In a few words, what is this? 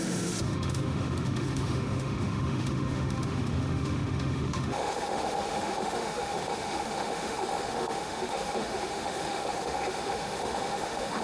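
pouring liquid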